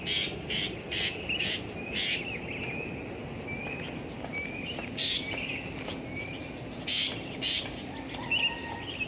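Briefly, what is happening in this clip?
Long-tailed shrike (pentet) giving short calls over and over in quick runs of two to four.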